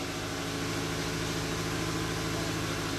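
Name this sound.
car engine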